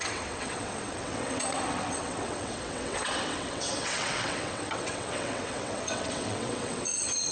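Metal hand tool clicking and clinking against the terminal block and box of an electric motor, in a few separate taps, with a louder metallic scrape that rings near the end. Steady workshop noise runs underneath.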